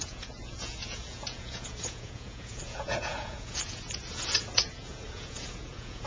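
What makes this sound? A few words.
leaf rustling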